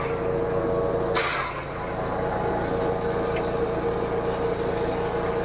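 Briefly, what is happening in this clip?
Engine-driven forage chopper running steadily under load with a constant whine, chopping papaya tree trunk.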